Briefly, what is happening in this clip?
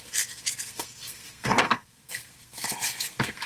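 Rustling and rubbing of a plastic fashion doll and its stiff, sparkly tulle skirt being handled and pulled off, in short scattered bursts.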